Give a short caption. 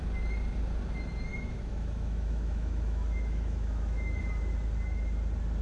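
Steady low rumble of a moving vehicle.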